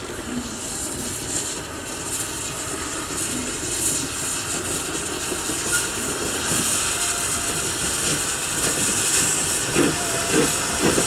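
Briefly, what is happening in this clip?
Steam locomotive NM25 hauling a passenger train.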